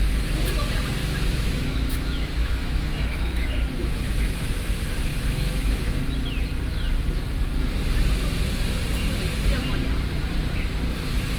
鹽埕區新化里, Kaoshiung City - Sitting on the roadside
Sitting on the roadside, Traffic Sound, Tourist, Birdsong, Bicycle Sound
Binaural recordings, Sony PCM D50 + Soundman OKM II
Kaohsiung City, Taiwan, 21 May